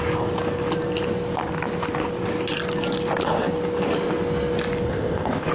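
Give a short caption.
Close-miked ASMR eating: a mouthful of biryani rice chewed with wet smacks and mouth clicks, repeated throughout.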